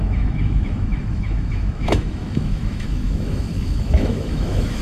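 Wind rumbling on a helmet camera's microphone, with faint high chirps repeating about three times a second early on, a sharp click about two seconds in and a low thump near the end.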